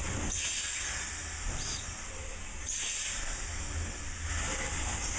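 Cab sounds of Santa Fe 4-8-4 steam locomotive 3751: a steady low rumble with short bursts of steam or air hissing about every second or two.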